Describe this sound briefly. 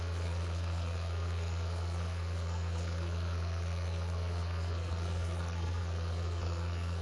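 Fishing boat's engine running steadily under way, a loud even drone with a rush of water and wind over it.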